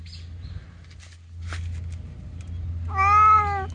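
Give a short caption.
A cat meowing.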